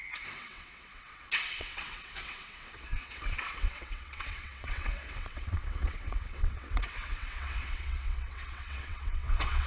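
Hockey skate blades scraping and carving on the ice, with sharp clicks of sticks and puck, the clearest about a second in, and a low rumble on the microphone as the wearer of the camera skates.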